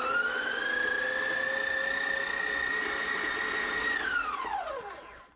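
KitchenAid stand mixer motor driving a food processor attachment. It is switched up to high speed with a rising whine, runs steadily for about three seconds, then winds down to a stop when switched off. A sharp click comes right at the end.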